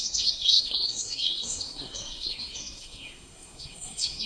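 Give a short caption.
Small birds chirping and twittering without pause, a busy stream of short high calls that swells and fades in strength.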